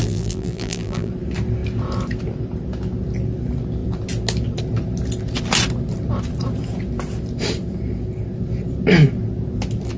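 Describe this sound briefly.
A person chewing and biting into beef balls, with scattered soft clicks over a steady low hum.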